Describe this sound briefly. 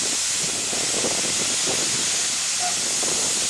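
4-4-0 steam locomotive hissing steam as it pulls away.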